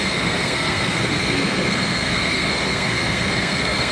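Steady, loud machinery noise of a chiller plant room: a constant hum and hiss with a steady high-pitched whine, unchanging throughout.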